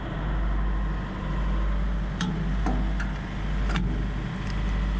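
Steady low mechanical drone that swells and eases every second or two, with a few sharp clicks and clunks as a fuel nozzle is fitted into a truck's AdBlue tank filler.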